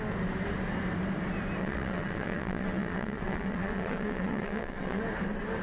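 Several racing snowmobile engines running on a snowmobile-cross track, a steady drone with engine pitch rising and falling as the sleds speed up and slow down.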